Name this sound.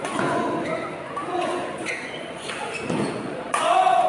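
badminton racket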